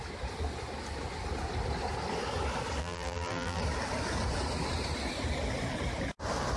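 Water rushing steadily over a low river weir. It cuts out for an instant near the end and comes back louder.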